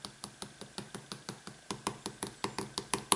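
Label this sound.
pen tapping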